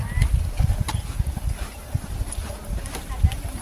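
Footsteps on a concrete path, a few light irregular taps a second, over a low wind rumble on the microphone.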